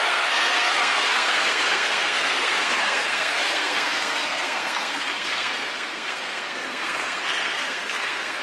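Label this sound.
applause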